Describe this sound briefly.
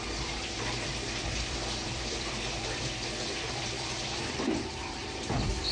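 Cutting oil gushing and splashing from the coolant lines over the tooling of a Ganesh CB-32M Swiss-style CNC lathe, over the steady hum of the running machine.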